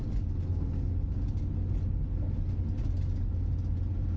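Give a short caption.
Citroën C15 D diesel van's engine running steadily under load, a low even drone heard from inside the cabin, with road noise from studded front tyres on a snowy road.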